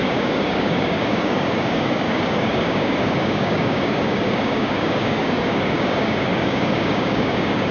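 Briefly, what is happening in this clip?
Steady, even rush of air from blowers keeping a stage curtain billowing, with a faint hum in it.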